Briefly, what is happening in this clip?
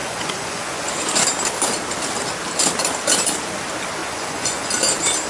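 A camping gear bag being opened and rummaged through by gloved hands.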